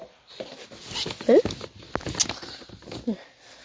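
Two short rising vocal sounds, like a questioning 'huh?', about one and a half seconds in and again near the end, with a sharp click of handling between them.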